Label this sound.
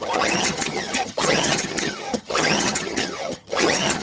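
generator pull-starter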